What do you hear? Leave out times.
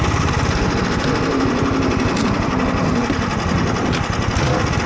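Engine of a Sharmax SE 500 motorized snow tow (motodog) running steadily as it hauls sleds through snow, with a rapid, even pulsing.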